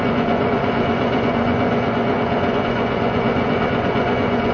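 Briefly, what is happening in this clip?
Technicolor 810 8mm film-loop projector running, a steady mechanical hum and whirr of its motor and film transport holding at an even level with several constant tones.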